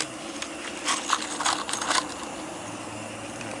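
Live-steam model Ivatt 2-6-2 tank locomotive running along the raised track: a steady hiss of steam with a string of short sharp clicks and chuffs, bunched around the middle.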